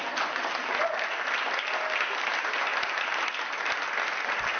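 Audience applauding: a steady, dense patter of many hands clapping at once.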